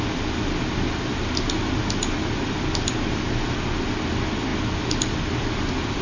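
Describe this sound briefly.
Computer mouse clicking.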